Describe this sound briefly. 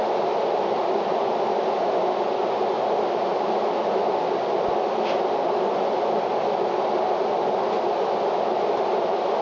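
Steady whooshing air noise of a large drum fan running, even in level throughout, with a couple of faint clicks.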